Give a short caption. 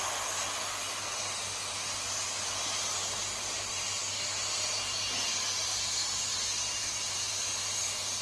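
TIG (argon) welding arc running a hot pass on a steel pipe: a steady hiss with a constant low hum underneath.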